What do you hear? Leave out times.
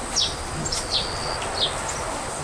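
Small birds chirping in the background.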